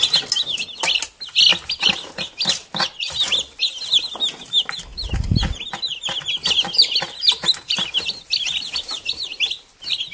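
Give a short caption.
Broiler meat chicks peeping, a dense, continuous chorus of short high peeps.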